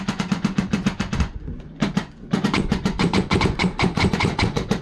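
Airsoft electric gun (AEG) firing on full auto: a rapid, even stream of mechanical clicks, pausing for about a second in the middle, then firing again.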